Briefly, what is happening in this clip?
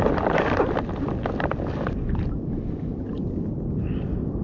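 Sea water sloshing and lapping around an inner-tube fishing float, with a low wind rumble on the microphone.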